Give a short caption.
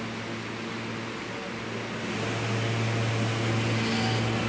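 New York subway train standing at the platform with a steady electrical hum.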